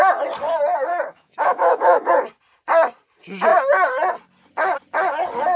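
German shepherd puppy whining and yelping in about six high, wavering bursts with short gaps between them, as it faces a cornered raccoon.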